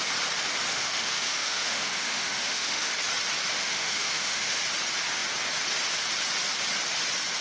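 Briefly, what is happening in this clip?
Torrential rain pouring down as a loud, steady hiss.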